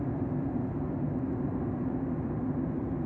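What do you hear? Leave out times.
Airliner cabin noise in cruise flight, heard from inside the cabin: a steady, even rush of engine and airflow noise with a low hum under it.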